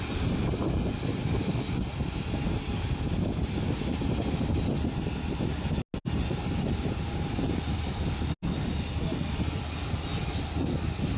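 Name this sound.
aircraft engine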